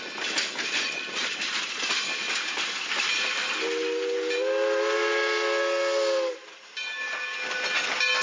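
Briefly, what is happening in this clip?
Black River and Western No. 60, a 2-8-0 steam locomotive, rolling slowly past with its coaches, its wheels and running gear clanking steadily over the rail joints.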